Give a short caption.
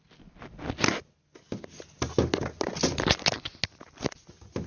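Close, irregular knocks, scrapes and rustling as a plastic storage bin and toys are handled right by the microphone.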